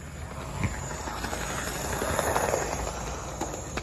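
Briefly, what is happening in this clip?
Toy train running on its track.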